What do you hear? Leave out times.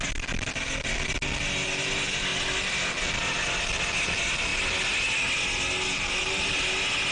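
Holden VP Commodore's 3.8-litre V6 through a 3-inch exhaust, held at high revs during a burnout, with the note wavering only slightly, while the rear tyres squeal steadily as they spin. Very loud.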